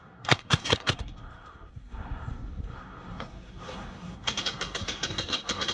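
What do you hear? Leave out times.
Airsoft guns firing.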